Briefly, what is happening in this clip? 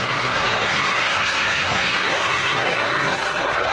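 Eurofighter Typhoon's twin EJ200 jet engines running at full power with afterburner during a take-off roll and climb-out.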